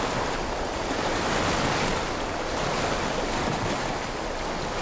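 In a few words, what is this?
waves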